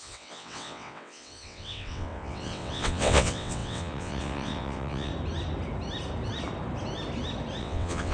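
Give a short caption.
Birds chirping around a backyard seed feeder, with scattered clicks and a flutter of wings.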